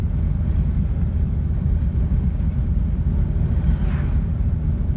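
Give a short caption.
Steady low road and engine noise inside the cabin of a car driving at speed, even in level throughout.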